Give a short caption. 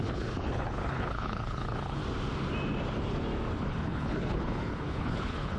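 Motorcycle engine running steadily at riding speed, with wind rushing over the bike-mounted camera's microphone.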